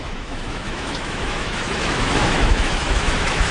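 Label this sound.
shelving rattling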